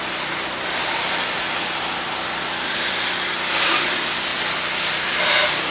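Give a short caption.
Pressure washer running steadily with a low hum, with the hiss of its wand spraying a soft-wash bleach solution through the low-pressure black tip. The spray hiss swells and fades as the wand is swept and triggered.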